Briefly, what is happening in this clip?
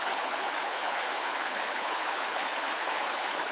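Shallow, fast-flowing woodland stream rushing over rocks: a steady hiss of running water.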